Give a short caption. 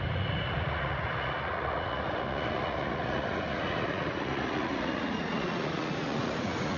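A Boeing 747-400's four Rolls-Royce RB211 engines at takeoff power. The roar grows steadily as the jet rolls down the runway and lifts off toward the listener.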